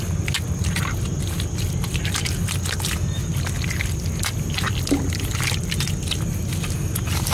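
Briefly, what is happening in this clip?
Bare hands slapping and smoothing wet, muddy soil, making irregular wet squelches and pats.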